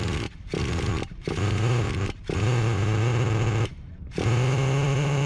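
Traxxas T-Maxx 3.3 two-stroke nitro engine being spun over by its starter in four short bursts, briefly catching, then firing up about four and a half seconds in and idling steadily.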